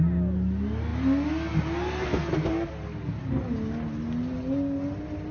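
Off-road 4x4 engine revving hard under load, its pitch climbing, dipping about three and a half seconds in, then climbing again, with a broad rushing noise around two seconds in.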